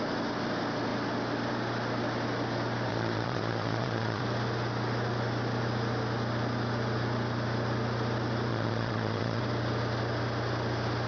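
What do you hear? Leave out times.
Wood-Mizer LT15 portable band sawmill running at full throttle, its gas engine driving the band blade through a pine log with a steady rushing saw noise.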